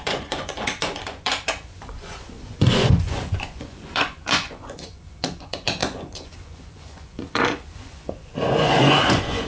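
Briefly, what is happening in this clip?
Plywood jig parts being handled and fitted: scattered wooden knocks and clinks of metal hardware (a bolt and nut and a pillow-block bearing).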